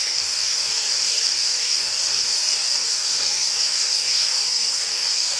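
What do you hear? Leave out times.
Steady rush of running water, unbroken throughout, with a strong high hiss.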